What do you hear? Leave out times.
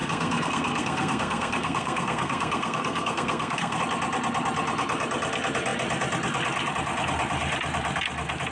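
Engine of a portable drum concrete mixer running steadily as the drum turns a batch of concrete, with a few sharp clicks in the latter part.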